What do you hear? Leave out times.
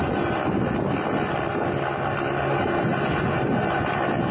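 Helicopter rotor and turbine engine running, a loud steady drone with a fast rotor chop.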